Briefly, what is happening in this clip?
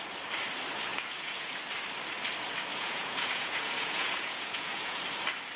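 Heavy rain pouring onto a flooded paved lot and parked vehicles: a steady hiss of the downpour with scattered sharper drop taps.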